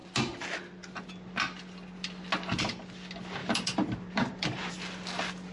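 Socket and long-handled wrench working the camper trailer's suspension bolts up to about 190 newton metres: irregular sharp metallic clicks and clinks. A steady low hum runs underneath.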